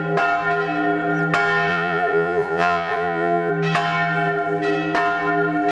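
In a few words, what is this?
church bell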